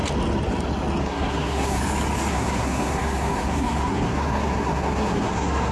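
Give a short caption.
New Flyer Xcelsior city bus rumbling at a stop.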